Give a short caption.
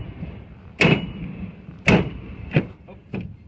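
Flat-head axe hammering a forcible-entry bar held against a steel door, driving a carriage bolt through.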